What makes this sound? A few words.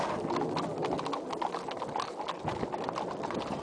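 horse hooves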